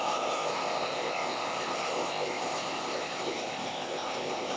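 Steady rush of water flowing in a shallow, muddy ditch, a continuous even noise with no breaks.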